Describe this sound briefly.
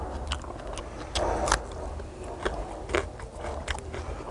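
People chewing and biting into food, with scattered sharp clicks throughout over a steady low hum.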